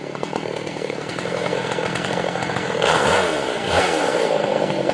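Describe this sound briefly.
Gasoline chainsaw cutting into the base of a large red oak during felling, running under load with its engine speed dipping and recovering as it works in the cut.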